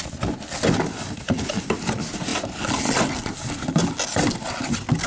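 Cardboard toy box being torn open by hand: cardboard tearing and paper inserts crinkling, with irregular rustles and a few sharp snaps, the loudest a little under a second in.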